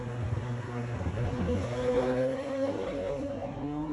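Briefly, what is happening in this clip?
A car engine accelerating.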